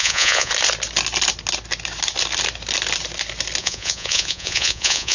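Clear cellophane packaging bag crinkling and crackling continuously as hands handle it and pull it open.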